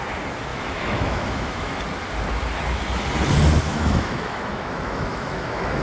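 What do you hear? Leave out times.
Road traffic going by steadily.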